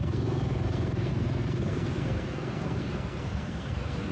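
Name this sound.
vehicle engine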